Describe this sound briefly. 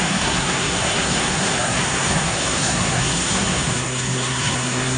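Engine of concrete conveyor machinery running steadily with a low hum.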